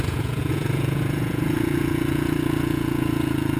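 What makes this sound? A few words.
ATV engine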